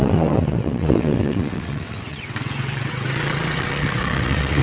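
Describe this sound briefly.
Wind buffeting the microphone of a moving motorcycle, with engine and road noise underneath.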